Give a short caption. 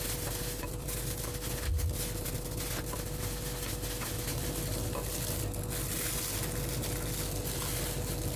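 Dishes and utensils clinking.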